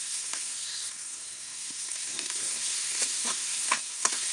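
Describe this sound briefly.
Food frying in hot oil in a pan, a steady loud sizzle, with a spatula clicking and scraping against the pan as onions and tomatoes are stirred.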